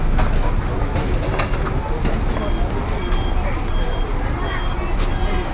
Walking on the road, Walking through the streets, To MRT station, Various shops voices, Motorcycle sound, Traffic Sound, Binaural recordings, Zoom H4n+ Soundman OKM II
Taipei City, Taiwan, 15 February 2014, 18:43